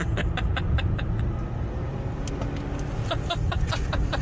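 Cabin noise of a base Mercedes A-Class at high speed on the track: a steady low engine and road rumble heard from inside the car. Twice it is broken by a short run of quick rhythmic pulses, about six a second.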